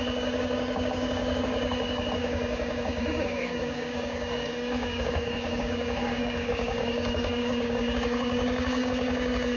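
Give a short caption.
Electric hand mixer running steadily, its beaters churning peanut butter cookie dough in a stainless steel bowl as flour is added and the dough thickens. The motor gives a constant hum.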